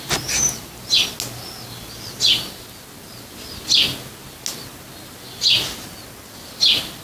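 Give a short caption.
Two sharp, loud snaps of a pistol shrimp (snapping shrimp) closing its snapping claw.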